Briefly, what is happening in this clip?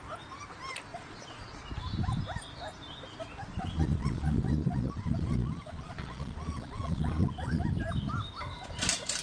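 Bernese Mountain Dog puppies whimpering and yipping in short, faint squeaks as they play over their mother.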